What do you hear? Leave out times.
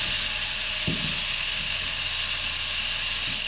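Sheep-shearing handpiece on an overhead-drive shearing machine running steadily while it cuts through the fleece: a faint, even whirring hiss over a low motor hum.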